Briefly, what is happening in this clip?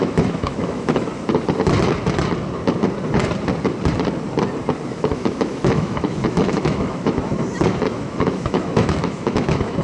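Fireworks display: many aerial shells bursting and crackling in dense, overlapping succession, with no pause between the bangs.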